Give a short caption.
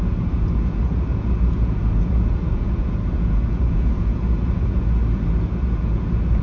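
Car driving along a road: steady engine and tyre noise, mostly a low rumble with no marked changes.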